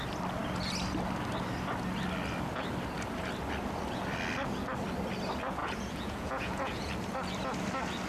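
Ducks quacking: scattered short quacks at first, then a quick run of them from about four and a half seconds in. A steady low hum runs underneath.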